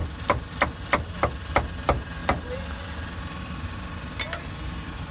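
A cleaver chopping roast meat on a chopping block: eight quick, sharp strokes about three a second, then two more a couple of seconds later. A steady low engine rumble runs underneath.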